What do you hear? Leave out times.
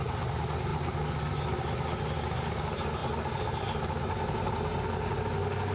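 Twin-turbo Buick Grand National engine idling steadily.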